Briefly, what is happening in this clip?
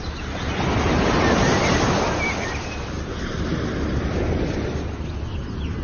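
Nature ambience track.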